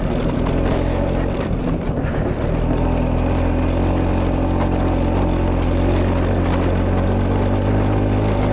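Scooter engine running steadily under way on a rough dirt track, its even drone mixed with wind and road noise. The sound breaks off for an instant near the end.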